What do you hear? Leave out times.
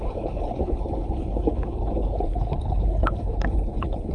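Water in a heavily aerated tank, bubbling and splashing, heard first as a fizzing hiss at the surface.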